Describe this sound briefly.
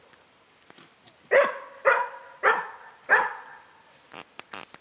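A search-and-rescue dog barks repeatedly at the hatch of a covered pipe hide. This is the bark indication a trained search dog gives on finding a hidden person.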